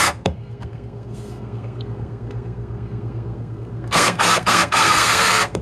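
Cordless drill boring pilot holes into a laminated shelf board in short trigger bursts: one brief burst at the start, then after a pause three more near the end, the last about a second long.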